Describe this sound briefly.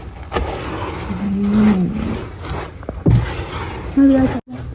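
A spatula stirring cereal into sticky melted marshmallow in a metal pot: an uneven crunching, scraping shuffle with a few sharp knocks of the spatula against the pot.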